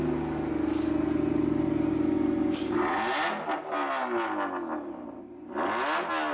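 A Honda Accord's engine idling steadily, then revved twice through the exhaust, each rev rising and falling in pitch, in a concrete parking garage.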